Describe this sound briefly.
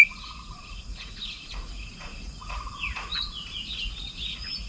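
Several wild birds calling.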